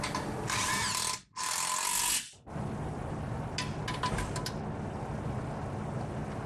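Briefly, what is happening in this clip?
A handheld power tool running in long steady stretches, cutting off abruptly a few times.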